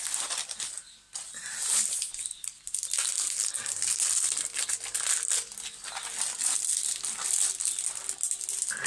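Clear plastic wrapping crinkling and rustling as a rolled diamond painting canvas is handled and unwrapped, in uneven short bouts that grow busier from about two and a half seconds in.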